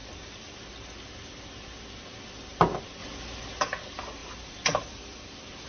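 Frozen broccoli and a pepper-and-onion blend sizzling steadily in olive oil in a frying pan, with a few sharp knocks against the pan, the loudest about two and a half and four and a half seconds in.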